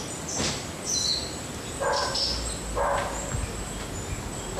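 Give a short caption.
Birds calling over a steady outdoor hiss and a thin, steady high-pitched tone.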